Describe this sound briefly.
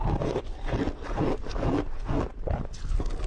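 Crushed ice being bitten and chewed close to a clip-on microphone: a dense, unbroken run of loud crackling crunches.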